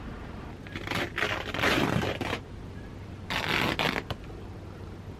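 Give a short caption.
Old, worn linen fabric being torn by hand into strips.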